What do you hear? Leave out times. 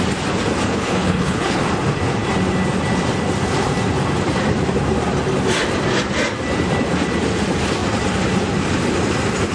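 Intermodal freight train of flatcars loaded with highway trailers rolling steadily past close by, its wheels running on the rails.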